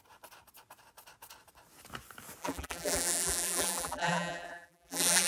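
A finger rubbing over a paper scent strip on a catalogue page, a faint scratchy rustle, followed by two long, loud sniffs close to the microphone as the scented page is smelled.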